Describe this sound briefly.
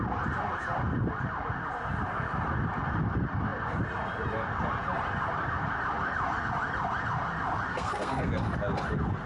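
Emergency vehicle siren on a slow wail.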